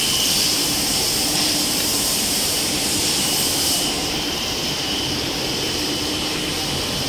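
Steady, even machinery noise in a fiberglass finishing workshop, with a low hum underneath that grows a little stronger in the second half.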